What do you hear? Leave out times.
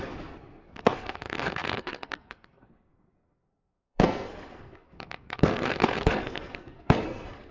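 Fireworks display.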